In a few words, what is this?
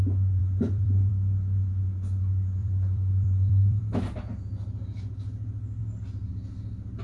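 handled objects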